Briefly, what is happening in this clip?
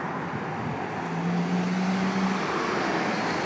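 A car passing along the street.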